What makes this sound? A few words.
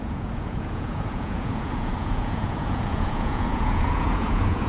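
wind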